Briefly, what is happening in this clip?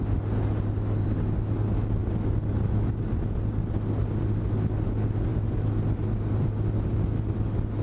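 A 125cc Sinnis Outlaw motorcycle being ridden at a steady cruise, its engine note under a heavy rush of wind on the microphone.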